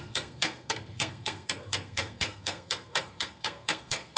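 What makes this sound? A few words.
ratchet wrench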